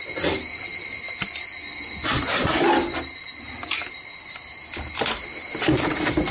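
Insects chirping steadily in a high, even chorus. Cardboard box flaps are handled and rustled, loudest about two seconds in, with a few short knocks near the end.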